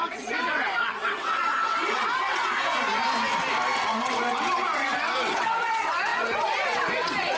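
Several people talking and shouting over one another: lively, overlapping chatter at a steady level throughout.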